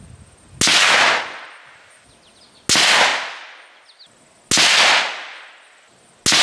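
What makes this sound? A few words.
rifle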